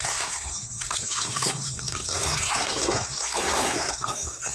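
Feet wading through shallow river water, splashing and trickling with each step, with a few sharp clicks.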